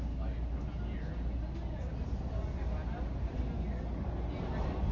Soundscapes > Urban
TTC Subway Line 2 Ambience - Dufferin to Ossington
TTC Subway train ride from Dufferin to Ossington. Ambience, including next station announcements. Recorded with iPhone 14 Pro Max, on September 13 2025.
ambience, announcement, subway, toronto, transit, ttc, voices